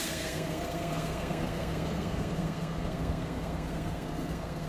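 Heavy diesel engine running steadily at idle, a low, even hum that does not rev.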